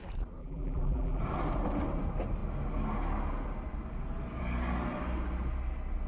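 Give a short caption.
Sound of a car in motion as a dashcam picks it up, with engine and road noise.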